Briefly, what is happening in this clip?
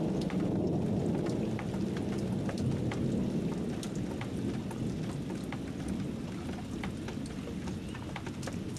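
Thunderstorm.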